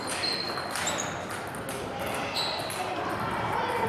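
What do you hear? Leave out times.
Table tennis balls clicking and pinging off bats and tables in a large echoing sports hall, over background chatter.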